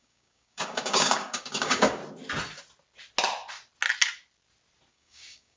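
Kitchen utensils and dishware being handled: clattering for about two seconds, then a few short knocks and clicks.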